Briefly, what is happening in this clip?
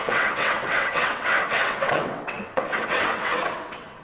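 Building work with hand tools on a construction site.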